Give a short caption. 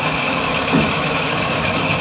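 Small electric ATV winch running steadily under load, reeling steel cable in through pulleys to lift a motorcycle lift bed, with a constant high whine from its motor and gears.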